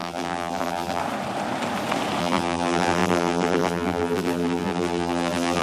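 A car, a dark SUV, approaching along a paved road and passing close by: tyre and engine noise swells steadily and is loudest near the end.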